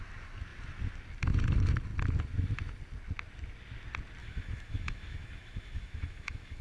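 Wind buffeting an action camera's microphone while moving along a dirt trail: a low rumble that swells about one and a half seconds in, with scattered sharp clicks and rattles.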